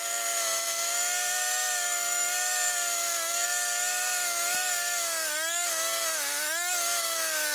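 Gas chainsaw running at steady high revs while trimming the end of a sawn timber post. Its pitch sags and recovers several times about two-thirds of the way through as it loads up in the wood.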